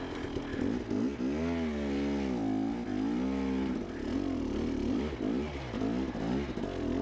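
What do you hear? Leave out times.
KTM 300 XC-W dirt bike's two-stroke single-cylinder engine running and being revved again and again, its pitch rising and falling several times over a steady low running note.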